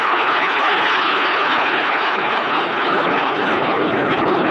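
Jet noise from a formation of Aermacchi MB-339 jet trainers flying overhead, their Rolls-Royce Viper turbojets making a loud, steady rush. The sound deepens toward the end as the formation passes.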